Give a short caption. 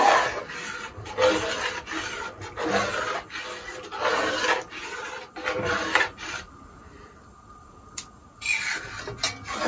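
A long-handled spoon stirring and scraping through thick carrot-and-milk pudding against the bottom of an aluminium pot, in irregular strokes with short pauses.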